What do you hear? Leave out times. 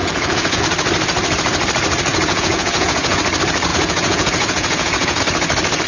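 Double production line for aerosol can bottoms running at speed (400 ends a minute per line).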